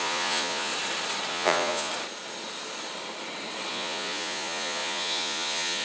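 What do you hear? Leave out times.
Helibrás AS-350 B3 Esquilo helicopter running on the ground with its rotor turning, a steady turbine and rotor noise.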